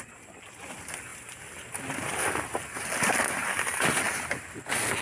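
Dry vines, twigs and leaves crackling and rustling as someone pushes bent over through a dense thicket, with sharp snaps of breaking stems. The rustling builds about one and a half seconds in and is loudest in the middle.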